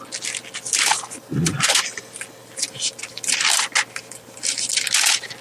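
Thin paper pages of a Bible rustling as they are leafed through to find a passage, in a few short, faint rustles.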